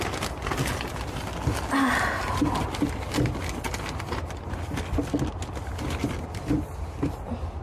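Plastic greenhouse sheeting crinkling and rustling as it is gripped and pressed against the wooden frame by hand, with scattered light taps and knocks and a louder rustle about one and a half seconds in.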